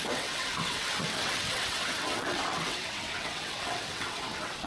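Steady hissing noise with scattered short knocks and clatters, the sharpest about halfway through.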